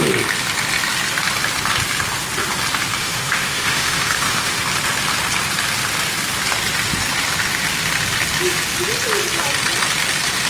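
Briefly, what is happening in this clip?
Heavy downpour: a steady hiss of rain on a paved courtyard, with water pouring off a roof edge and splashing onto the tiles.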